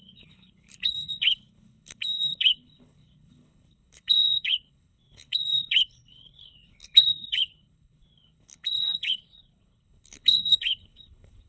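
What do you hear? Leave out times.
Caged prenjak singing.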